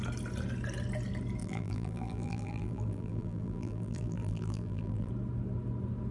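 Water poured from a rubber mixing bowl into a plastic graduated cylinder, the pitch of the filling rising over the first three seconds, then thinning to small trickles and drips.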